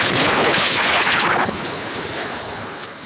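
An explosion: a sudden, loud blast about a third of half a second in that stays at full strength for about a second and a half, then settles into a lower, steady rush that lasts until near the end.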